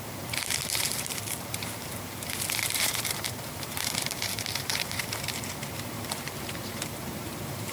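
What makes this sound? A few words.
bread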